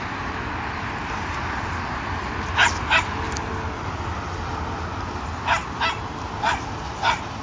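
Puppy giving short, high play-barks while wrestling with another puppy: six yips in all, two quick ones about two and a half seconds in and four more near the end.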